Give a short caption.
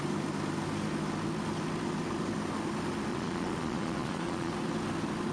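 Avro Lancaster bomber's four Rolls-Royce Merlin V12 engines and propellers running together, a steady, even drone that holds the same pitch and level throughout.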